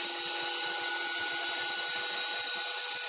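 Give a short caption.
Small RC quadcopter's electric motors and propellers whining at a high pitch as it hovers and flies low.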